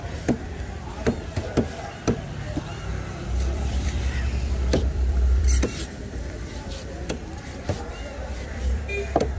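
Heavy curved knife chopping a Spanish mackerel (seer fish) into steaks, the blade knocking through the fish onto a wooden board in sharp strokes at irregular intervals. A low rumble swells up from about three and a half to five and a half seconds in.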